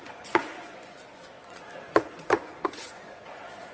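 A big knife chopping through a large fish and striking a wooden chopping block. There is one sharp knock about half a second in, then three in quick succession about two seconds in.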